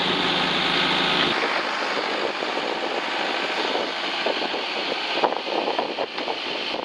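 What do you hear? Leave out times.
JCB 3DX backhoe loader's diesel engine running while the backhoe digs soil, with scattered clicks and scraping.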